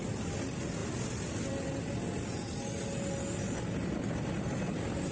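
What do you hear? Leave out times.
Sumitomo hydraulic excavator's diesel engine running steadily as the boom and bucket work, heard from the operator's cab, with a faint whine that comes and goes.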